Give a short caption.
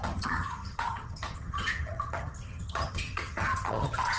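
Water dripping and sloshing inside a rock sea cave: scattered drips and small splashes over steady lapping, with several louder splashes along the way.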